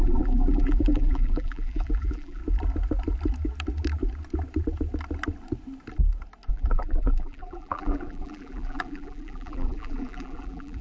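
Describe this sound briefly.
Muffled underwater sound heard through a GoPro's waterproof housing: water sloshing and gurgling against the case, with scattered clicks.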